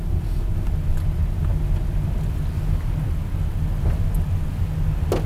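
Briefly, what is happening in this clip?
Steady low rumble of a car's engine and tyres heard from inside the cabin while driving on a snow-covered road.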